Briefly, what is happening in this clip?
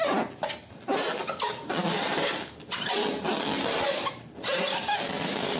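Hands squeezing and rubbing an inflated latex balloon: the rubber squeaks and rasps in rapid, uneven bursts.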